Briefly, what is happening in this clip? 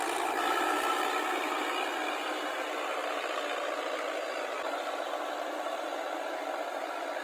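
Small paddy tractor's engine running under load while its rotary tiller churns wet mud and its steel tracks rattle.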